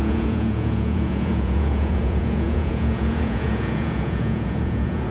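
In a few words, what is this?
truck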